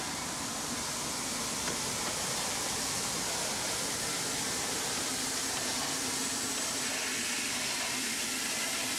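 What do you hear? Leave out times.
Level-crossing warning bells ringing as a steam locomotive approaches.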